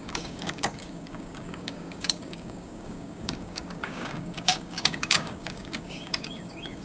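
Scattered sharp metal clicks and light rattles of a door-knob lockset being fitted: the spring latch bolt going into the door edge and the knob being pushed on and turned.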